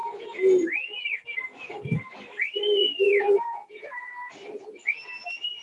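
Birds calling: short, low, steady notes repeated several times, and two rising-then-falling whistles about a second long, one about half a second in and one about two and a half seconds in.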